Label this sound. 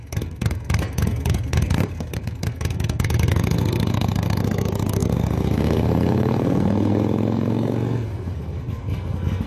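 motorcycle engine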